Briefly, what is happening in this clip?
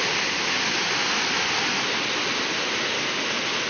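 Waterfall: water rushing over rock ledges in a steady, even noise.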